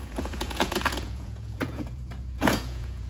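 Pole sickle cutting and dragging at an oil palm frond: a rapid run of crackling and snapping from the frond, then two sharp swishes of fronds, the louder near the end.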